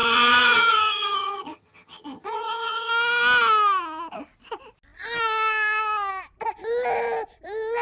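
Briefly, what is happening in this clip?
A baby crying: a few short whimpers.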